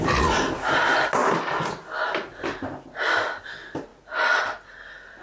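A young woman breathing heavily and unevenly, a run of short gasping breaths about once a second.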